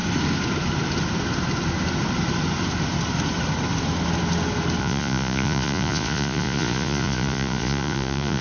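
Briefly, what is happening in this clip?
Kubota DC-105X rice combine harvester running steadily while it cuts rice.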